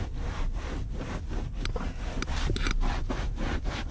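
A cleaning cloth rubbing back and forth over a car's interior trim, wiping off a spray-on cleaner, in even strokes about four a second over a steady low rumble.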